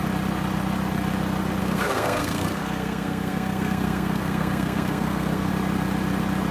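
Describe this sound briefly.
Small petrol engine driving a YM3000 grass chopper, running steadily. Several bursts of shredding come as leafy branches are fed into the blades, and the engine dips briefly in pitch under each load.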